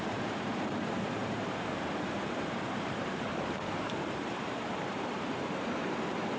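Steady rushing noise of road traffic passing over the grade crossing, with wind on the microphone.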